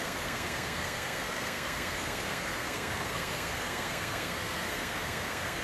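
Steady heavy rain falling, an even unbroken rush of downpour.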